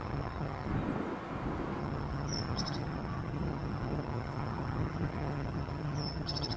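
A small bird calls twice, each call a short high chirp falling into a fast trill, over a low rumble.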